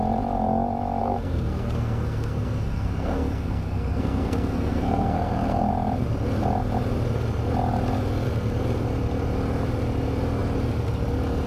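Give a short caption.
Adventure motorcycle engine running over rough trail, its pitch rising and falling again and again as the throttle opens and closes, over a steady low rumble.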